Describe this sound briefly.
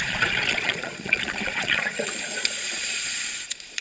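Scuba diver breathing through a regulator underwater.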